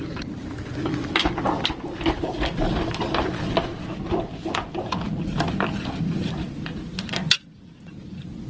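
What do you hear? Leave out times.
Biegetec Finish hand seamer rolled along the standing seam of a 26-gauge Galvalume roof panel, folding the double-lock seam: a steady rolling noise full of sharp clicks.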